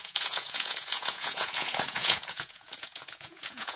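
Clear plastic packaging sleeve of a 12x12 scrapbook paper kit crinkling and rustling as it is handled, loudest a little past halfway.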